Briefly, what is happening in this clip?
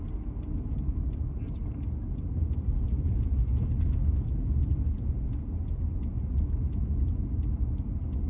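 Steady low rumble of a car's tyres and engine heard from inside the cabin while driving on a country road.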